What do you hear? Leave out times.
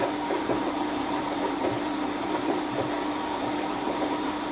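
Bosch Maxx 6 front-loading washing machine filling with water while it senses the load size.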